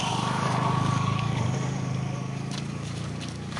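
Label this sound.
water splashing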